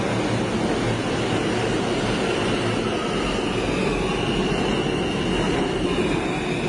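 New York City subway train running into an underground station alongside the platform, a steady loud rumble of wheels on rails. A thin high squeal joins about three and a half seconds in.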